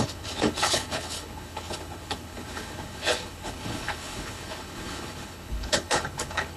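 Carded action figures being handled: scattered light taps and clicks of cardboard and plastic blister packaging, with a pair of sharper clicks close together near the end.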